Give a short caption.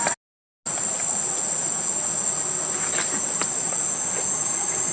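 Steady, high-pitched insect chorus, a continuous shrill drone that holds one pitch throughout.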